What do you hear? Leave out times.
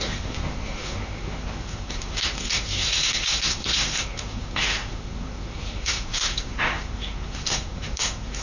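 Kitchen food-prep handling sounds.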